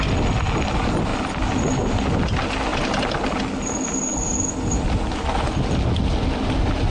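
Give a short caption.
A mountain bike ridden fast down a loose dirt road: wind rushing over the camera microphone and tyres rolling on dirt and gravel, with frequent knocks and rattles from the bike going over bumps.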